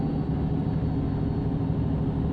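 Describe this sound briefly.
MAN Lion's City NÜ 323 city bus heard from inside on a ride.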